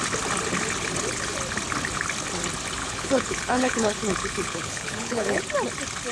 Aglonas basilica, Latvia, the Holy Spring
One of the oldest and most popular springs in Latgale region. People come here to fill yje bottles with fresh "holy" water
Latgale, Latvija, 30 July 2020, 16:30